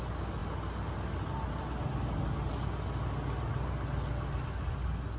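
Steady outdoor background noise: a low rumble with a fainter hiss above it, unbroken and without distinct events.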